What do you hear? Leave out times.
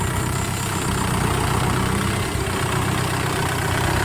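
Kubota tractor's diesel engine running as it pulls a rotary tiller through the soil.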